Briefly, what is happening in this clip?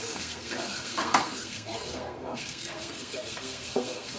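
Walking toy monkey clattering across a tile floor.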